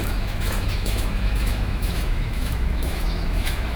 福鎮廟, 壯圍鄉新社村 - In the temple
In the temple plaza, Traffic Sound, Birdsong, Small village
Zoom H6 MS+ Rode NT4
Zhuangwei Township, Yilan County, Taiwan, 29 July 2014, 12:13